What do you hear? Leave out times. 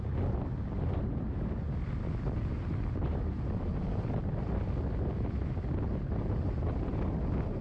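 Steady wind rush buffeting the microphone over the rumble of a car driving at speed on an expressway.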